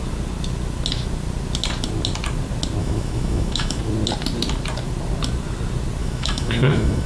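Sparse, irregular light clicks of a computer mouse and keyboard over a faint low hum.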